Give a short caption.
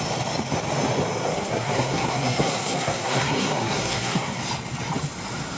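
Taksaka Hypertrip express passenger coaches passing close by, their wheels clattering over the rails.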